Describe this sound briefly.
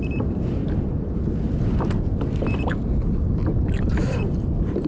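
Wind rumbling on the microphone and water sloshing against a fishing kayak's hull, with frequent small knocks and clicks and a few short high chirps scattered through.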